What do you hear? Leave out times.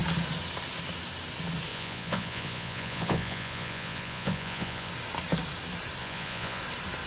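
Blanched beef ribs sizzling in a little oil in a stainless steel pot as they are stirred and turned with a wooden spatula, with a scatter of sharp knocks of the spatula against the pot.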